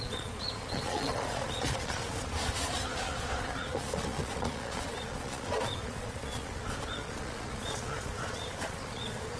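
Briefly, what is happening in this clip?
Honeybees buzzing steadily around a stacked wooden box hive that has just been opened and extended with an extra box.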